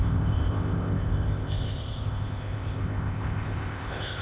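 Busy street traffic heard from a moving motorcycle: a steady low rumble of engines and road noise.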